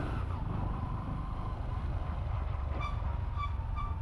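Steady low rumble of the vehicle the camera rides in as it drives along a paved street, engine and road noise together. Near the end, three short high tones sound over it.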